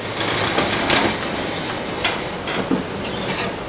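Handling noise from a gooseneck reading lamp being adjusted by hand: a handful of faint, irregular clicks and rustles.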